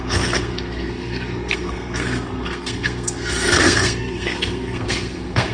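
A person eating instant noodles: slurping and chewing, heard as a string of short, irregular mouth noises.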